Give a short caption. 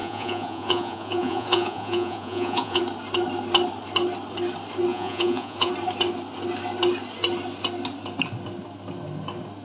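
SilverCrest SBB 850 D1 bread maker kneading dough: its motor hums steadily while the paddle turns the dough ball, with regular soft knocking throughout.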